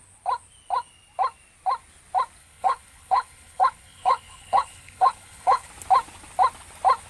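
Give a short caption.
White-breasted waterhen calling.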